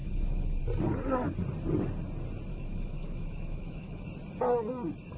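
Lions growling in two bouts, about half a second in and again about four and a half seconds in. This is a dominant male lion asserting himself over younger males at a kill.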